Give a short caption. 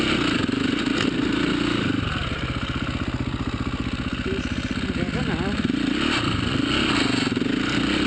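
Enduro dirt bike engine running under load on a rocky uphill trail, its revs rising and falling continuously as the rider works the throttle.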